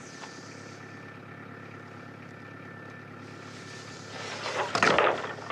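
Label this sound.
barn door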